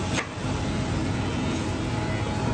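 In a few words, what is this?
woodworking machine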